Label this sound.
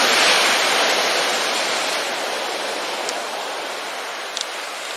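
ocean waves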